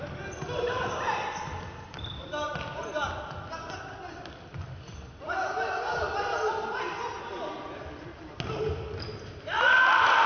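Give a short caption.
Indoor futsal play in a sports hall: players shouting and calling to each other, with a couple of sharp ball strikes.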